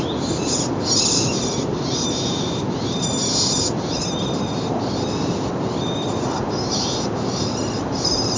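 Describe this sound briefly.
Fledgling red-backed shrike calling.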